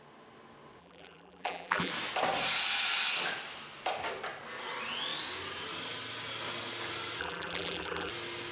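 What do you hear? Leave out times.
Leadwell V30i CNC machining centre: a few knocks and bursts of hiss.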